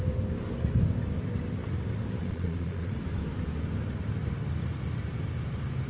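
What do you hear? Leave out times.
Car cabin noise while driving: a steady low rumble of engine and road.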